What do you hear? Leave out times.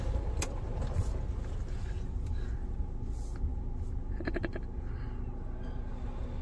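Pre-wet stage of an OPW PDQ ProTouch tandem car wash heard from inside the car's cabin: a steady low rumble from the wash machinery and the car, with scattered taps of water spraying and dripping on the windshield and roof.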